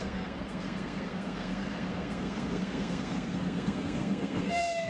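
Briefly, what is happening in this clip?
A 2ES6 electric locomotive passing close at speed with a freight train and a VL11M locomotive in tow.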